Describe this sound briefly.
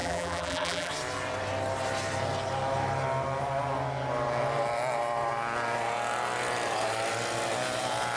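Small engines of vintage racing go-karts running on track, their pitch rising and falling as they accelerate, lift off and pass, with the sound changing abruptly a few times.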